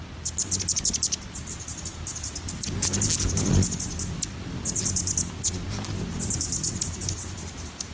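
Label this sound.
hummingbird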